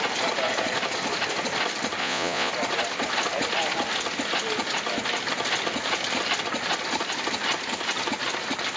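Lister CS 3.5 hp single-cylinder diesel engine running steadily with a rapid, even knock, belt-driving a Macson 4-inch water pump.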